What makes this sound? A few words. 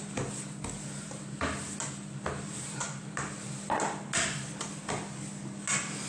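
rolling pin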